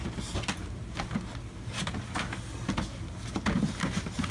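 German Shepherd puppies scuffling on a plastic wading pool floor: irregular clicks and scrapes of claws and paws on the plastic, with a brief faint squeak near the start.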